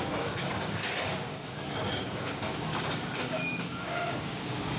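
Kobelco hydraulic excavator's diesel engine running steadily under load, with irregular metallic clanks and knocks from the machine at work.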